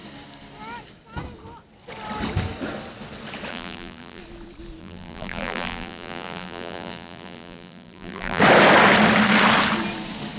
Recorded on the pebbles facing the sea.
South West England, England, United Kingdom